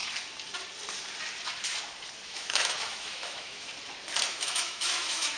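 Rustling handling noise, as of fabric rubbing over the recording device's microphone, coming in irregular bursts, the loudest about two and a half seconds in and another run about halfway through.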